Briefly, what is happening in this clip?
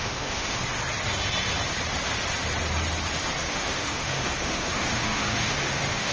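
Steady rushing and splashing of rainwater runoff cascading down a rock wall onto the roadside as a small waterfall.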